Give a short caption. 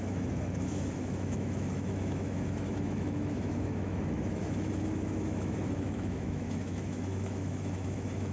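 Concrete pump running steadily, a heavy engine drone with a constant low hum, as wet concrete is pushed out through the delivery hose.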